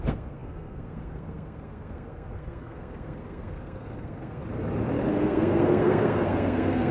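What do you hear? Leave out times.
Road vehicle passing by.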